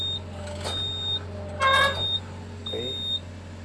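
Excavator cab alarm beeping steadily about once a second over the low, steady running of the engine. A brief, louder pitched sound comes about halfway through.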